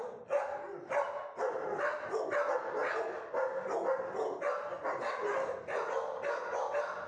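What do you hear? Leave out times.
Several shelter dogs barking over one another almost without a break, in a kennel ward with concrete floors and block walls.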